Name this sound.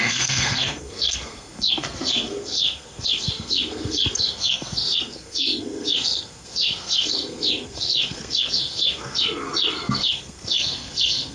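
chirping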